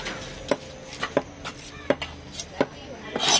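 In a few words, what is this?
knife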